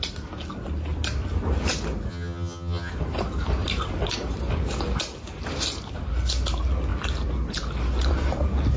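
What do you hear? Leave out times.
A person chewing and biting food close to the microphone, with many short crunches and clicks.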